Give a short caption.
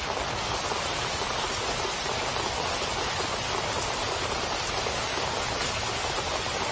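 Heavy rain falling steadily and splashing into water pooled on a flat surface. The patter is dense and even, with crisp single drop hits standing out all through.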